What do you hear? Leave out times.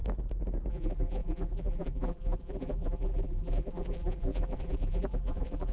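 Wind buffeting the microphone of a moving bicycle on a crushed-stone trail, a heavy rumble under many quick rattles and knocks from the ride over the surface.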